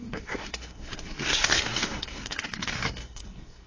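Foil Yu-Gi-Oh! Soul Fusion booster pack being crinkled and torn open by hand, with a loud crackling burst about one and a half seconds in and scattered smaller crinkles after it.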